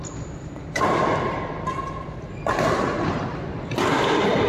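Three sharp strikes of a badminton racket on the shuttlecock, about a second and a half apart, each followed by a short echo.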